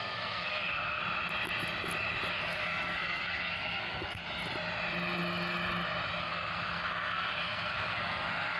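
Lion Air airliner's engines running steadily as it readies for take-off, a rushing whine that slowly grows louder. A sharp click comes about four seconds in.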